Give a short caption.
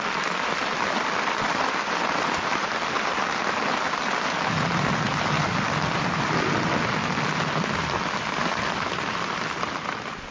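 Steady rain falling on a tarp shelter overhead.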